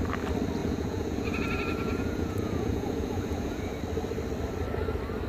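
A faint, quavering animal bleat, heard once about one and a half seconds in, over a steady low background hum.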